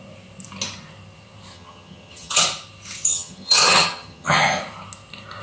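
Kitchen knife chopping a chilli pepper: a few sharp knocks and short scrapes of the blade, the first about two and a half seconds in and more around four seconds in.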